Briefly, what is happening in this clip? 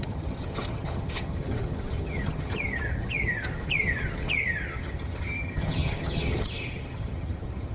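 A bird calling.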